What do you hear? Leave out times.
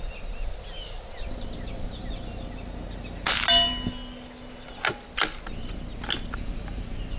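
One quiet shot from a Savage Mark II bolt-action rifle firing Aguila Super Colibri, a very low-powered .22 LR round.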